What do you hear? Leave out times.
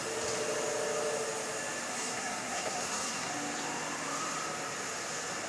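A 1995 Haas VF6 vertical machining center cycling through a program.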